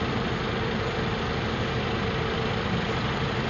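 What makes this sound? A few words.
diesel locomotive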